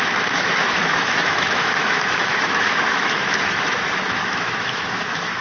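Large audience applauding, a dense patter of many hands clapping that slowly fades away over the last couple of seconds.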